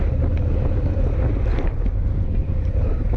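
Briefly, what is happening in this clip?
Honda Africa Twin parallel-twin engine running steadily at low speed as the motorcycle rides a dirt double track, with wind noise on the microphone.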